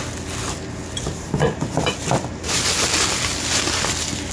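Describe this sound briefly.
Bubble wrap rustling and crinkling as a ceramic planter figurine is unwrapped by hand.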